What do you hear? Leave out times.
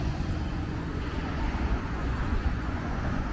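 City road traffic.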